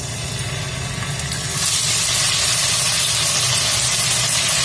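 Boneless chicken pieces frying in hot oil in a nonstick wok: a steady sizzle that starts suddenly about two seconds in, after a quieter first part.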